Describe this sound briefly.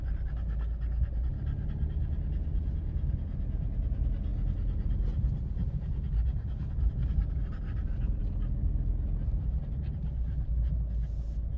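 Car engine and cabin rumble heard from inside the car as it drives slowly over a grass track, a steady low drone with a few light knocks.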